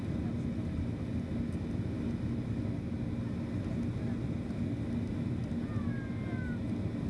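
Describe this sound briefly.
Cabin noise of a Boeing 737-500 climbing just after take-off, heard inside the cabin by the wing: the CFM56-3 turbofan engines running at climb power with rushing air, a loud steady noise with a steady low hum.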